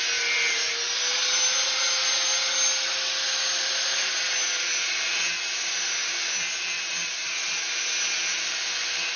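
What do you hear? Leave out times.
Electric angle grinder with an abrasive disc grinding a wooden block. Its steady whine dips in pitch several times as the disc bites under load.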